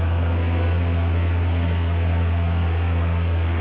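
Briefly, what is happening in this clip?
Airboat's Lycoming aircraft engine and propeller running steadily at cruising speed, a loud deep drone with a rushing noise over it.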